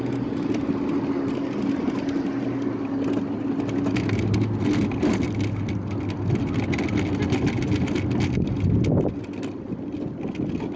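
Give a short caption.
Electric mobility scooter riding over road and brick-paved sidewalk: a steady motor hum under tyre noise, with scattered knocks and rattles from bumps in the pavement.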